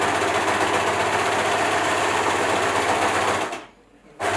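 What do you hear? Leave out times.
Electric sewing machine stitching fabric.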